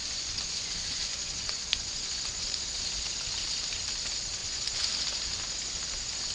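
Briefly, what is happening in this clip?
Light rain pattering: scattered small ticks of drops over a steady hiss, picked up by a trail camera's microphone.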